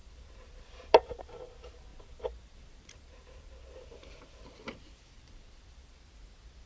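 Plastic parts of a Transformers action figure clicking and snapping as they are moved into place during its transformation: four sharp clicks, the loudest about a second in, with fainter handling taps between.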